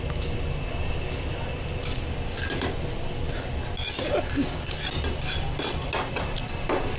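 Metal utensil scraping and clinking against a metal pan and a tabletop grill pot as cooked beef cubes are scraped out of the pan; a quick run of clatters starts about two and a half seconds in and goes on to the end.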